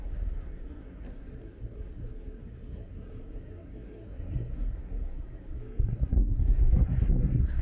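Wind buffeting the camera microphone, a low rumble that turns into stronger, gusty blasts about five and a half seconds in.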